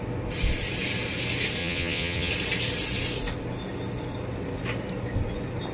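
Kitchen sink tap running into the sink for about three seconds, then shut off abruptly.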